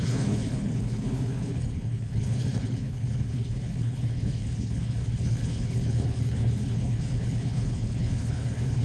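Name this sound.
car engine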